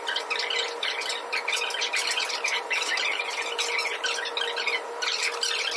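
Badly distorted recording: dense crackling noise over a steady hum, with the voice from a handheld microphone garbled past recognition.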